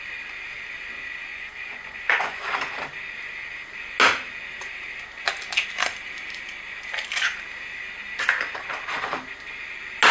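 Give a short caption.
A series of sharp knocks and clicks, about seven, irregularly spaced.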